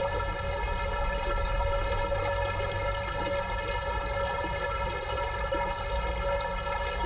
Utena, Lithuania, pipe in the river
Some metallic pipe in the river. Testing new Instamic ProPlus mini recorder placed just inside the pipe.
23 October, 17:10